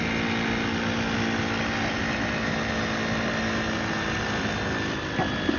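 A motor or engine running steadily at one constant speed, a fixed-pitch drone with no revving, that eases off shortly before the end.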